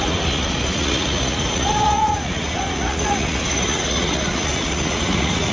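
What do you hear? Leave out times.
Helicopter running on the ground with its rotor turning: a loud, steady rush of noise with a steady high whine from the turbine, and scattered voices shouting over it.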